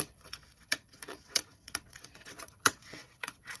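Irregular sharp clicks and taps of clear plastic zip envelopes being handled and fitted onto a small binder's metal rings. The loudest click comes a little before three seconds in.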